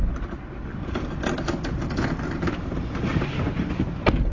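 Car running, a steady low rumble of engine and road noise, with a sharp knock just after the start and another about three and a half seconds in.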